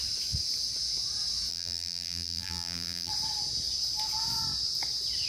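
Steady high-pitched drone of insects, with a few faint short chirping calls about halfway through.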